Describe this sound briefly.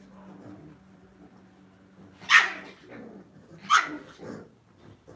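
Small Lhasa Apso dogs barking in play.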